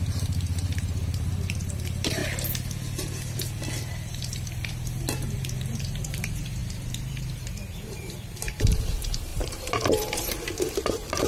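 Chicken pakoras crackling and sizzling in hot oil in a steel kadai as a metal ladle scoops the fried pieces out. In the last few seconds the ladle knocks and clinks against the pan and the steel platter.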